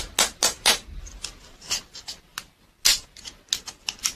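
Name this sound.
candy wrapper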